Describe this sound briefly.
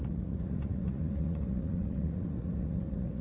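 Airliner jet engines running at low taxi power, heard inside the cabin: a steady rumble with an even, unchanging hum over it.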